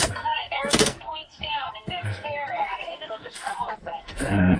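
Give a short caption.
Items knocking and clattering as a gloved hand rummages through the shelves and drawers of an old refrigerator used for storage, with the refrigerator door being handled. Irregular sharp knocks, a few louder than the rest.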